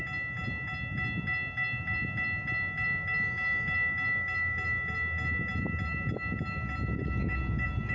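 Railroad grade-crossing warning bell ringing rapidly and steadily, over a low rumble.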